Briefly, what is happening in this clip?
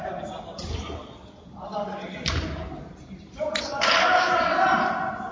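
Footballers shouting to each other across an indoor artificial-turf pitch, with several sharp thuds of a football being kicked, echoing in a large domed hall.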